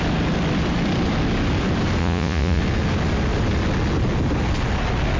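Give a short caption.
Racing kart engine heard from an onboard camera, loud throughout, its pitch drifting up and down with the throttle, mixed with wind noise on the microphone.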